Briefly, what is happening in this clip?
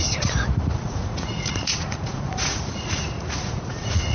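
Short, high-pitched animal calls repeat several times, over footsteps and handling noise.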